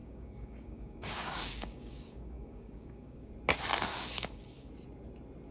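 Granulated sugar scooped with a plastic teaspoon from a clear plastic cup and tipped into a beaker of water: two short grainy rushes, about a second in and about four seconds in, the second starting with a sharp click.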